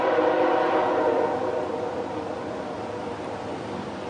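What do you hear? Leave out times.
Diesel freight locomotive sounding its air horn in three blasts, long, short, long, over the rumble of its engines, which grows steadily louder as the train approaches.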